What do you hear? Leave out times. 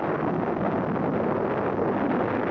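Saturn IB rocket's eight first-stage engines firing at launch.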